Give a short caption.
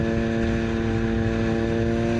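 Triumph Street Triple's 675 cc three-cylinder engine running under way, its note climbing slowly as the bike gathers speed.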